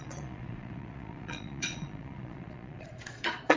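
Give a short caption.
Metal clinks and knocks of Honda Dio 110 scooter engine parts being handled: tools set down and transmission gears and shafts fitted into the aluminium crankcase, with a few sharp taps.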